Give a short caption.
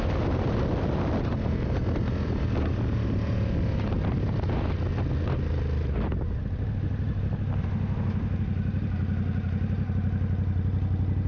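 Ducati SuperSport 939's L-twin engine running at a steady cruise.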